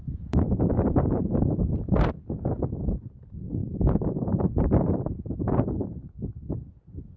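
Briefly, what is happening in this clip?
Strong gusty wind buffeting the microphone, loud and uneven, coming in blasts.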